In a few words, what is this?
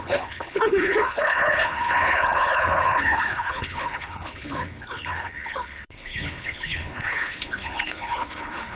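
chicken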